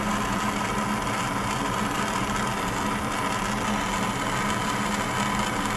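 Jeweler's gas soldering torch burning steadily, its flame played over a silver joint to bring the solder to flow: an even hiss with a faint low hum under it.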